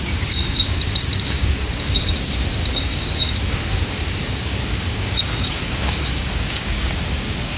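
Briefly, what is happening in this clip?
Forest ambience with a steady low rumble.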